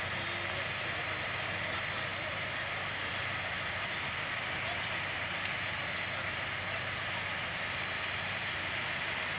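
Fire engines running at a burning wooden workshop: a steady low engine hum under a steady rushing noise from the blaze.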